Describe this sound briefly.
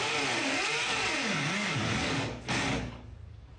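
Electric drill with a large core bit boring the pipe hole through a wall, the motor's pitch wavering up and down as the bit bites. It runs loud.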